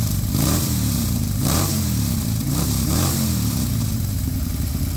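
Buell M2 Cyclone's Harley-derived air-cooled V-twin running through an aftermarket performance exhaust, revved up and back down several times in quick succession, then settling to a steady idle near the end.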